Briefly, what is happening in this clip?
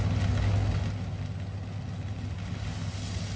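Stir-frying noodles in a wok, tossed with tongs.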